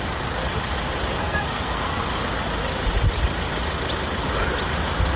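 Steady distant road-traffic rumble and hiss, with a brief gust of wind on the microphone about three seconds in.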